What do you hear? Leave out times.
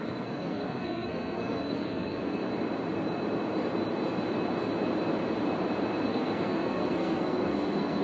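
Two Union Pacific diesel locomotives approaching at the head of a freight train, their engines running with a steady low drone that grows slightly louder.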